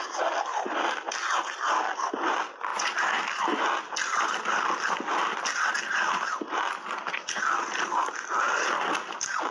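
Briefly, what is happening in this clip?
Chunks of ice coated in milk powder being chewed with the mouth close to a clip-on microphone: dense, continuous crunching and crackling of the ice breaking between the teeth.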